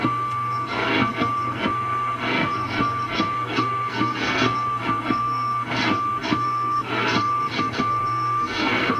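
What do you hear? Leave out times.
40-metre shortwave band audio from a National NC-183D tube receiver: a steady whistle tone over irregular crackling static crashes on a rough, noisy band.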